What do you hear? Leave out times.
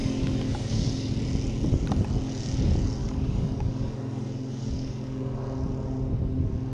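Eurofox glider-tug's propeller engine running steadily under power during an aerotow takeoff roll, slowly fading as it pulls away.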